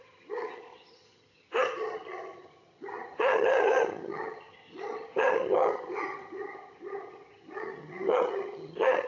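Dog barking: about eight short barks with uneven gaps, some coming in quick pairs.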